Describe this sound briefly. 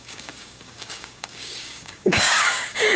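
Dachshund mouthing and tugging at a plush toy to get a treat out of it, with faint soft rustles and small clicks.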